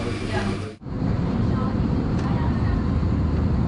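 Steady airliner cabin noise in flight: a constant low hum with an even rush of air, starting abruptly about a second in.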